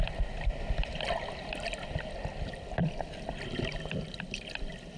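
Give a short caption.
Water sloshing and gurgling around a camera held just under the sea surface.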